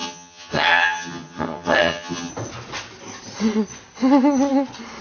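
A kelpie and a puppy at rough play: two sharp barks about a second apart, then a short whine and a longer wavering whine near the end.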